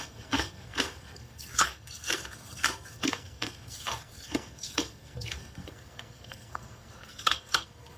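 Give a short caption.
Hard clear ice being bitten and chewed, close up.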